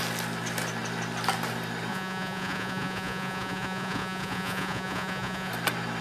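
A steady low hum, with a few faint clicks and rustles as a graphics card is slid out of its bubble-wrap packaging. The clicks come about a second in and again about five and a half seconds in.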